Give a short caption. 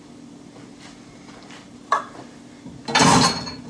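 Scattered clicks and knocks of cookware being handled on a kitchen stove.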